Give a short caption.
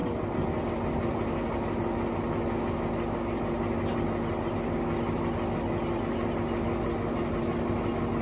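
Engine of the crane lifting a sailing yacht in slings, running steadily throughout.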